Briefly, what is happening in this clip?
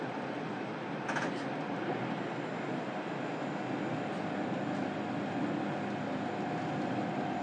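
Running sound heard inside a JR Kyushu 817 series electric train's motor car: a steady rumble of wheels on rail with a faint steady whine.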